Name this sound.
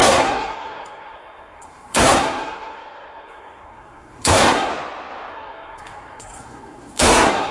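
pistol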